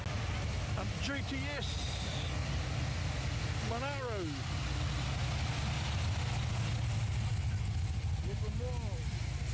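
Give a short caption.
Loud car engine rumbling steadily at low revs close by, from a modified car on the street, with people's voices over it.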